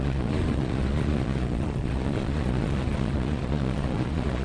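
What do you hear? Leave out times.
Steady wind rush on the microphone with the tyre and road noise of a car driving along a highway, deepest and loudest at the low end, with no change in level.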